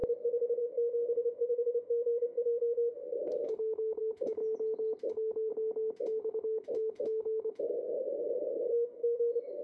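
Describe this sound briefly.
Morse code on an amateur radio transceiver: a single steady tone keyed in dots and dashes over receiver hiss, with scattered sharp clicks. It is an operator calling a distant station in Morse at 10 watts, his transmit sidetone mixed with the signals heard between calls.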